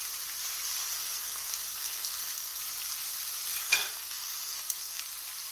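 Rib steak and sliced garlic sizzling steadily in a hot cast-iron skillet, with one short clink about four seconds in.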